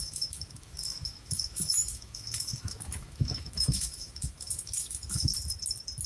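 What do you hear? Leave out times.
Pet collar jingling in quick, light metallic clicks and faint ringing as a dachshund puppy and a cat play-wrestle.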